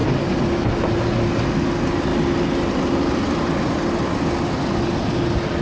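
Steady mechanical hum with one constant tone over a low rumble, and a single sharp knock about half a second in.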